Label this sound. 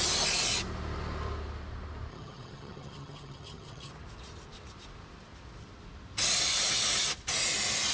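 spray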